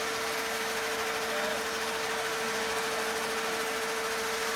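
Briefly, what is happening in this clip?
Dazzini TCI260VH chain saw running steadily, its chain cutting a vertical slot in wet stone: a constant mechanical whir with a steady hum through it.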